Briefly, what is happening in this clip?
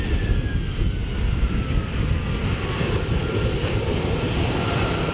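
F-35 fighter's jet engine whining and rushing as the jet taxis past.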